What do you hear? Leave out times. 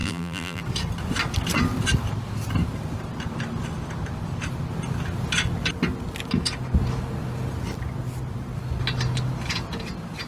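Metal clicks, clinks and knocks as a steel wheel is hung on the hub and its lug nuts are threaded onto the wheel studs by hand.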